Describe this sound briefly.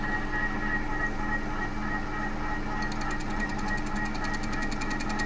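Milling machine running with a steady motor-and-gearbox whine.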